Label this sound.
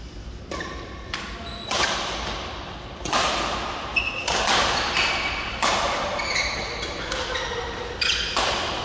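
badminton racket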